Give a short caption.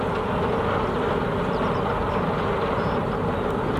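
Large car ferry's diesel engines and thrusters running with a steady, even drone as the ship manoeuvres alongside the berth.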